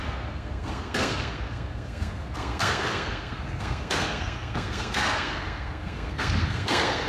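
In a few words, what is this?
squash ball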